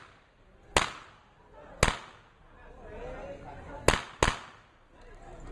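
Pistol shots on a practical shooting stage: three shots about a second apart, a pause of about two seconds, then a quick pair of shots near the end, each crack ringing briefly.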